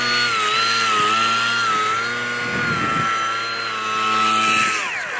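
Small FPV plane's electric motor and propeller whining at high throttle as it is hand-launched and climbs away. The pitch wavers a little, then falls smoothly near the end.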